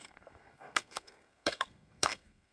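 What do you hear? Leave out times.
Rock hammer striking and breaking up bedrock.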